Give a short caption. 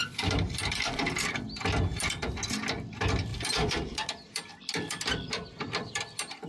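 Original 1960 Ford bumper jack being worked by its handle to lower the car: a dense, uneven run of metal clicks and clanks from the ratchet and pawl.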